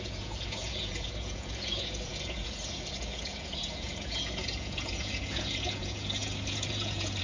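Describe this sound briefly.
Water trickling and splashing as it circulates through a home hydroponic system's PVC growing channels, over the circulation pump's steady low hum.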